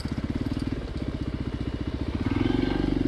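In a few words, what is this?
motorcycle engine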